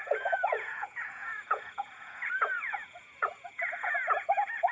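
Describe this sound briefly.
Mixed recording of rail calls (watercock, white-breasted waterhen and crake) playing as a bird lure.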